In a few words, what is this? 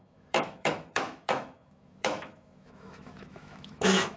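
hammer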